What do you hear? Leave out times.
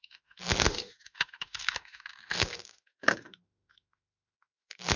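Plastic toy engines handled and turned over in the hands.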